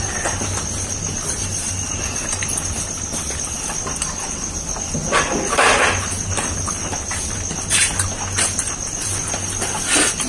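Crickets trilling steadily in the background, with a single sharp knock about five and a half seconds in and a few fainter knocks later.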